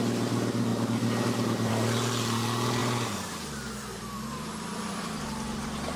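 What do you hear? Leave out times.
Mercedes G-Class W463's 3.5-litre turbo diesel engine revving under load as the off-roader drives.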